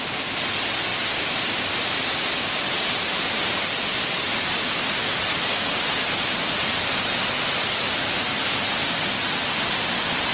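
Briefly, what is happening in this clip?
The Trümmelbach Falls, glacier meltwater pouring down through a rock gorge inside the mountain.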